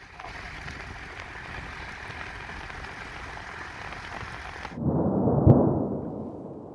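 Strong wind: a steady, even hiss for about five seconds, then a louder, deeper rumbling gust with one sharp click partway through.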